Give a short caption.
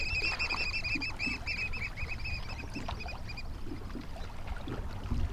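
Black oystercatchers piping.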